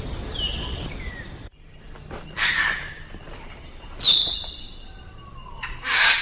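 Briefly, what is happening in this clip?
Birds chirping and calling over a steady high whine, with short falling calls.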